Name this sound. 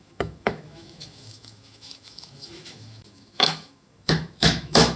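drill press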